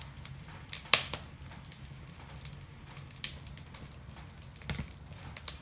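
Wood fire burning in a wood stove, crackling with irregular sharp pops over a low steady rumble.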